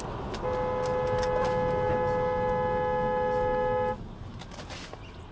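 Car horn sounding in one long steady blast of about three and a half seconds, starting about half a second in, over steady road noise inside a moving car.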